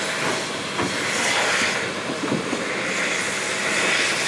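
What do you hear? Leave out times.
Steam hissing steadily from Durango & Silverton K-28 steam locomotive No. 473 at rest while its firebox is cleaned out into the ash pit, swelling louder a few times, with a few short metal clanks.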